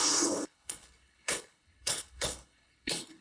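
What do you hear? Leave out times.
Small magnetic balls clicking as they snap together.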